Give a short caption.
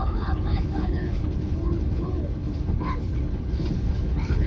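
Leyland Leopard PSU3R coach's diesel engine running, a steady low rumble heard from inside the saloon, under the chatter of passengers.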